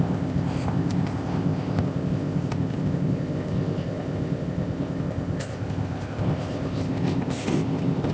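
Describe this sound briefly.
Steady low road rumble inside a pickup truck's cab at highway speed: engine and tyres running on the interstate.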